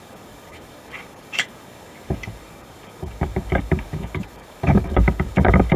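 Metal clicking and clattering as a hydraulic hose fitting is worked onto a hydraulic cylinder's port: a few scattered clicks, then from about two seconds in quick runs of clicks, about eight a second, with dull knocks underneath, the loudest run near the end.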